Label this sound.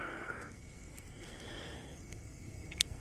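breathing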